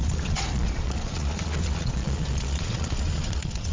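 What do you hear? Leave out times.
Wood fire crackling in a fireplace: irregular sharp pops and snaps over a steady low rumble.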